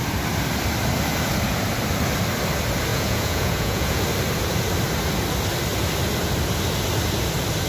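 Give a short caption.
Loud, steady rush of river whitewater pouring through dam gates.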